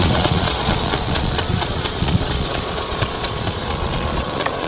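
Radio-controlled ornithopter's motor and wing-flapping drive running, a steady mechanical whirr with a fast regular beat, fading as the model flies away.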